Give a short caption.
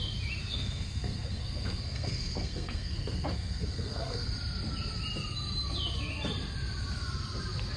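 Steady high-pitched insect chorus of the tropical forest.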